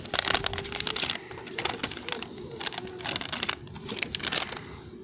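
Plastic toy packaging crinkling as it is handled in the fingers, in several short spells that grow quieter near the end.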